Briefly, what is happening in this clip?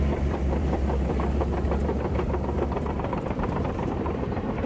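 Heavy earthmoving machine's diesel engine running steadily with a deep hum.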